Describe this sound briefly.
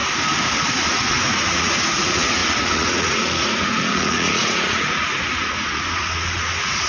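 Road traffic on a rain-wet highway: car, motorbike and bus engines with tyre hiss on the wet road surface, swelling in loudness several times as vehicles pass close by.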